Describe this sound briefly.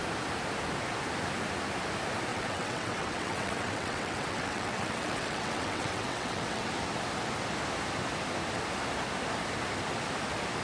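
A swollen river rushing over rocks in whitewater rapids, a steady, unbroken rush of water. The river is running high after a storm.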